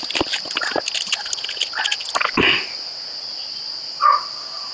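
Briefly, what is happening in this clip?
Steady high chirring of insects.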